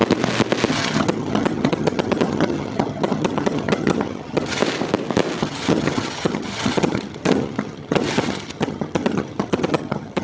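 Fireworks fired from the ground and bursting overhead: a dense, uneven string of sharp bangs and crackles, several a second.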